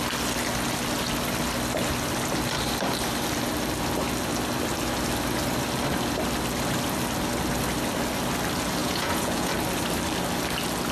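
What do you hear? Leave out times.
Tomato pasta sauce sizzling and simmering in a frying pan, a steady crackling hiss with occasional small clicks over a faint steady hum.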